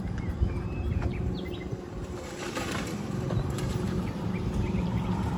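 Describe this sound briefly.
Suburban street ambience.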